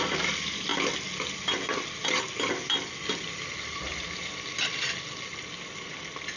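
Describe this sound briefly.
Sliced onions and curry leaves frying in oil in a metal pressure cooker, with a steady sizzle, while a metal spoon stirs and scrapes against the pot.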